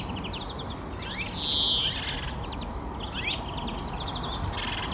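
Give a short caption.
Small songbirds calling and twittering.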